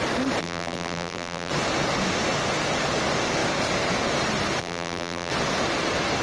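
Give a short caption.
Steady rushing of a waterfall, an even wash of water noise at a constant level.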